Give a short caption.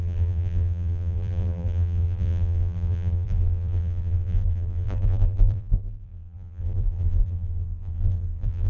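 Battery-powered RC car driving, its motor and wheels making a loud low rumble as heard from a camera mounted on the car's body.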